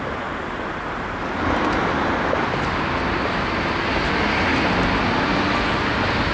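Steady city street ambience, a wash of traffic noise that grows a little louder about one and a half seconds in. A single short, sharp blip stands out shortly after.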